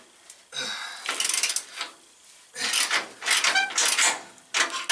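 Several short bursts of metal clinking and rattling from hand tools being handled under the car, one of them, about three to four seconds in, with rapid clicking.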